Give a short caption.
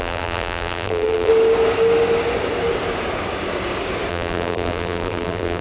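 Airbus Beluga XL's Rolls-Royce Trent 700 turbofans after touchdown on a wet runway.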